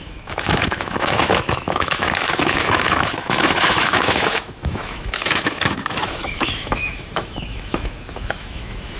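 Paper rustling and crackling as an envelope is opened and a letter unfolded. It is dense for about four seconds, then thins to a few scattered crackles.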